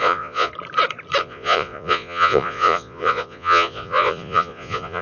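Water splashing and dripping in quick repeated bursts, about three a second, as fishing line is hauled in hand over hand over the side of a boat.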